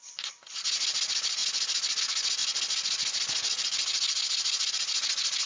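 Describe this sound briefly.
Wooden sole of a transitional hand plane rubbed back and forth on 80-grit sandpaper to flatten its scooped bottom.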